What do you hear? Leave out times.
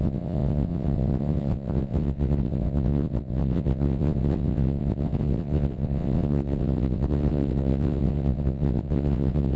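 Heavy wind buffeting and road noise in the open cockpit of a 1997 Mazda Miata at speed.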